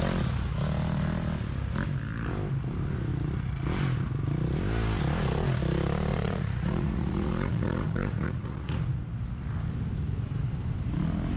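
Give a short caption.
Dirt bike engine revving up and down under constantly changing throttle.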